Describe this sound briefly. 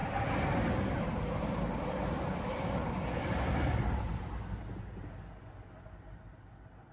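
A passenger train passing by.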